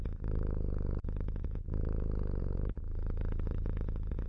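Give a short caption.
Domestic cat purring steadily.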